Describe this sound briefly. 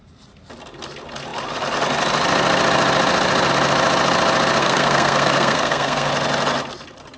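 Bernina Aurora sewing machine stitching a zipper seam with its zipper foot.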